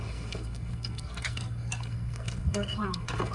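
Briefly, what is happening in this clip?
Spoons and cutlery clinking and scraping on plates and bowls while people eat, in many short irregular clicks.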